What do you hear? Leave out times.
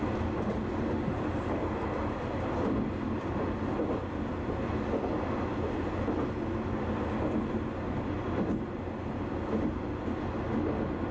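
Diesel railcar on the non-electrified JR Dosan Line running steadily along the track, heard from inside the cab: a constant engine drone mixed with wheel noise on the rails.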